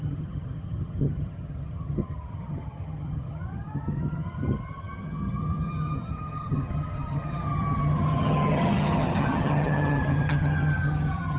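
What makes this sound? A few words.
fire engine siren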